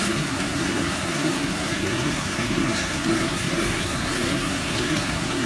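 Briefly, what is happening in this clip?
Zucchini and bean sprouts frying in a wok.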